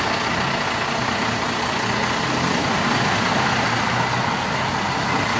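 Road traffic noise: a city bus's engine running just ahead, with passing cars, a steady hum and road rush.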